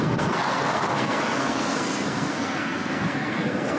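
Road traffic on a busy street: a steady rush of passing vehicles, swelling a little in the middle and easing off again.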